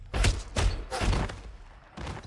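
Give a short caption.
Gunfire from a film soundtrack.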